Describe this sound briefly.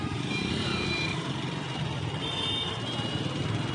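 Vehicle horns sounding over a steady low engine rumble. A quick run of short beeps comes first.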